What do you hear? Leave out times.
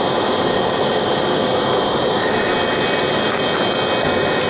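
Steady rushing noise with a few small clicks.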